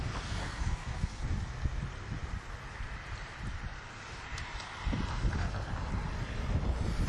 onodaga creek, the warehouse, syracuse
tdms11green, onondaga creek